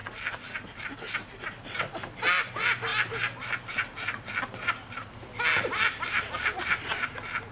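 A woman laughing hard and long: a rapid, high-pitched laugh in repeated runs of quick pulses, about five a second, loudest about 2.5 s in and again about 5.5 s in.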